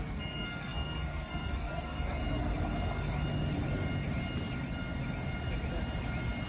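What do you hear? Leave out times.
Low, steady rumble of distant jet aircraft.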